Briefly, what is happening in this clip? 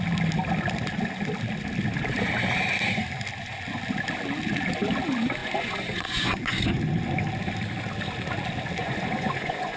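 Scuba divers breathing through their regulators underwater.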